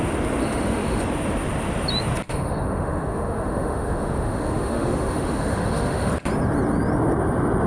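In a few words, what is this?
jet engine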